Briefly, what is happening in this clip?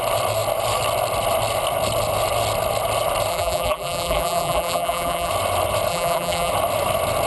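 Steady rushing of wind and tyre noise from a bicycle rolling along a paved path, picked up by a handlebar-mounted camera.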